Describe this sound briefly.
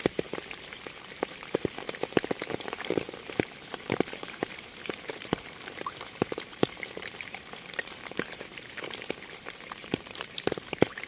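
Rain falling steadily, with many separate drops striking a surface close by over an even hiss.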